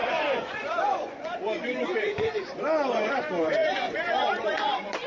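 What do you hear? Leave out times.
Indistinct shouts and calls from players and people on the touchline of an outdoor football pitch, overlapping, with no clear words, and a few short sharp knocks among them.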